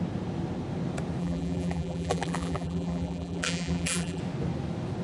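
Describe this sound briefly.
A steady low hum, with clusters of sharp clinks and clicks of a glass test tube knocking against a perforated metal rack.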